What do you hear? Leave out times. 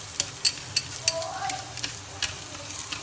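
Minced garlic sizzling gently in oil in a stainless steel pot while wooden chopsticks stir it, with frequent sharp clicks as the chopsticks tap and scrape the pot.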